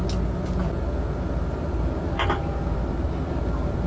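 Steady low room hum, with a faint click near the start and a sharper short click midway.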